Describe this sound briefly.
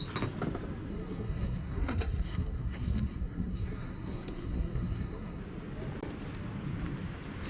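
Open-air background rumble with a few light clicks and clinks of small items being handled on a cluttered sale table.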